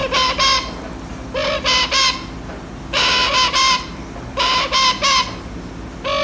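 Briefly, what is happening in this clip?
Young keel-billed toucan calling over and over.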